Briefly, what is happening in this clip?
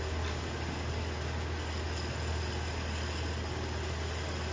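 Steady low machine hum.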